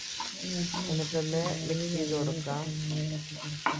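Chopped vegetables sizzling in a frying pan while being stirred with a spatula.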